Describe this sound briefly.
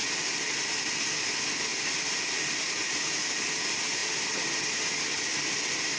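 Horizontal band sawmill running, its band blade cutting lengthwise through a log: a loud, steady, high-pitched noise with a faint motor hum beneath.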